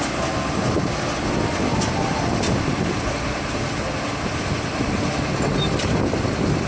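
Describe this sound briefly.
John Deere combine with a Shelbourne stripper header working standing wheat: the engine and the header's machinery run steadily.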